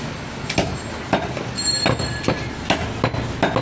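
Goat mutton being chopped with a heavy blade: a run of sharp chopping strokes at uneven intervals. A brief high ringing tone sounds about halfway through.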